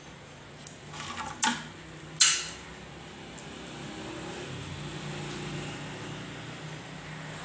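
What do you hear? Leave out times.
Dogs growling low and continuously during a standoff.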